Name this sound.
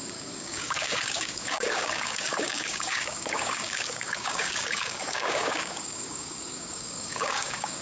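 water splashing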